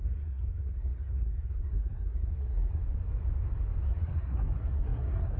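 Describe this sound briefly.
Boeing 787-9 Dreamliner's GEnx-1B turbofan engines at high thrust on the takeoff roll.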